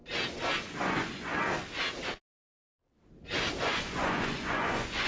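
Two stretches of harsh hissing noise, each about two seconds long, with a second of silence between: heavily distorted, effect-processed audio with no clear pitch.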